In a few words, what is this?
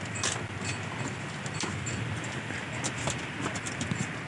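clicks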